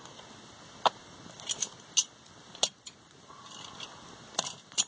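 Scattered sharp clicks and light knocks, with a quick cluster of them about four and a half seconds in: camping gear being picked up and handled to make tea.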